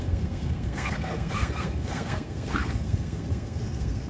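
Cord being pulled free and gathered by hand, giving four short, faint rasping zips as it slides.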